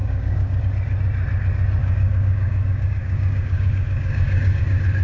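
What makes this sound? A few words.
diesel locomotive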